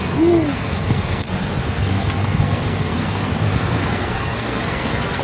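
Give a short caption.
Wind rushing over the microphone of a camera riding on a moving bicycle, mixed with the noise of street traffic.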